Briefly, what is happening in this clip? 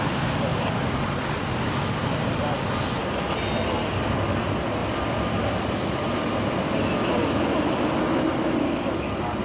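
Steady highway traffic noise from vehicles passing at speed, with indistinct voices under it.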